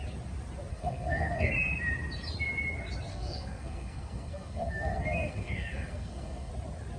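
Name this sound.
birds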